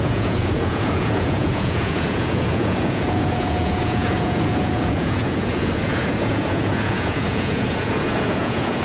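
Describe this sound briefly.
Double-stack intermodal freight cars (container-loaded well cars) rolling past at close range: a steady, loud rumble of steel wheels on rail with repeated clicking over the rail joints.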